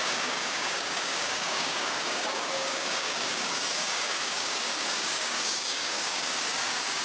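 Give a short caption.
Steady, even din of sawmill machinery: a dense hiss with no distinct saw cuts or knocks, heard through a degraded VHS camcorder recording.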